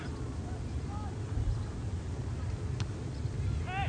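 Distant shouts of soccer players calling across an open field, over a low steady rumble. One sharp knock about three seconds in.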